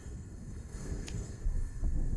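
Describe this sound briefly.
Wind buffeting the microphone.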